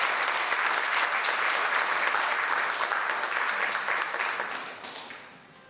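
Audience applauding, dying away over the last second or two.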